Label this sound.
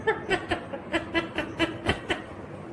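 laughter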